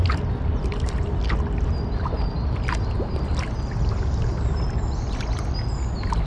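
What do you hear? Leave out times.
Kayak paddle strokes: the blades dip and pull through the water, and drips and small splashes come off them at irregular intervals over a low steady rumble.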